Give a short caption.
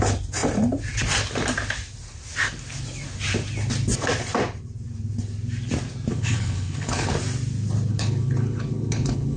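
Hand work on motorcycle fittings.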